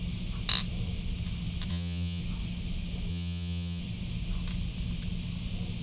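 Meiji Marble candy-coated chocolates clicking against each other and the ceramic dish as fingers move them: one sharp click about half a second in, then a few fainter clicks, over a steady faint hiss.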